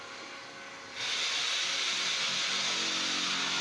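A loud, steady hiss with a motor's hum starts suddenly about a second in and keeps running, a low droning tone joining it soon after.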